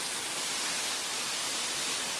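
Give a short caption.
Steady rushing of water from a waterfall pouring over rock.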